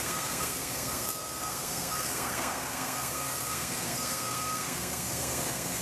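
OKK HM100S horizontal machining center milling a metal part under high-pressure through-spindle coolant: a loud, steady spray hiss with machine noise beneath, and a thin high steady tone that stops about four and a half seconds in.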